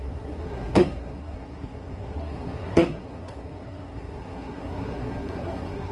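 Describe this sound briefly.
Seven sharp taps, unevenly spaced, as a light hand tool used in place of a hammer knocks the sheet-metal lip of a car's quarter-panel wheel arch inward. A steady low hum runs underneath.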